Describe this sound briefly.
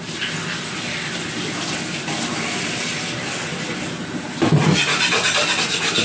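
Kitchen tap running into a stainless-steel sink while a cutting board is rinsed under it.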